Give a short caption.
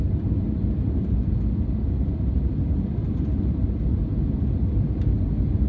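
Cabin noise inside an Airbus A320, heard from a forward window seat: a steady low rumble of the jet engines and airflow with no sudden changes.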